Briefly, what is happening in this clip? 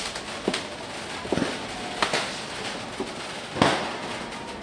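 Fireworks and firecrackers going off across a city.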